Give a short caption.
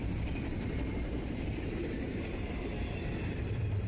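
Double-stack container well cars of a Norfolk Southern intermodal freight train rolling past close by: a steady, loud rumble and clatter of steel wheels on the rails.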